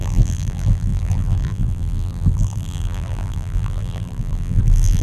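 Steady low wind rumble on the microphone, with faint intermittent clicks and hiss from a small Shimano Stradic Ci4 spinning reel as a hooked fish is played on an ultralight rod.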